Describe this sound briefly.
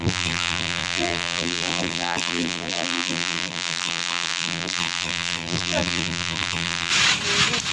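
Backyard trampoline's springs and mat rasping and creaking under repeated bouncing and flipping, the noise rising and falling over and over.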